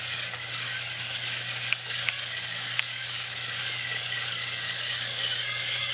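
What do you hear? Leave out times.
Battery-powered Trackmaster toy train's geared motor whirring steadily as it runs along plastic track.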